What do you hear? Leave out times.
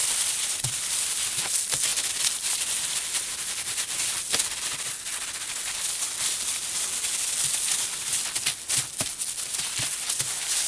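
Gloved hands rubbing and kneading a wet, soapy wool felt slipper on bubble wrap while fulling it: a continuous crinkly rustle of plastic, with small crackles and wet squishes.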